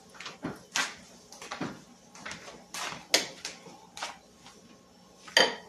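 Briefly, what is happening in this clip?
Scattered light clicks and knocks of spice jars and a plastic food container being handled on a kitchen counter while chicken is seasoned.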